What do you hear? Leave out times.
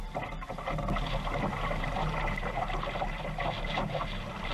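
Water rushing and slapping along the hull of a small sailing dinghy under way, with wind rumbling on the microphone.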